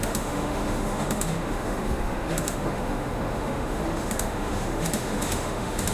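Scattered single clicks of a computer mouse, about ten, irregularly spaced over a steady background hiss.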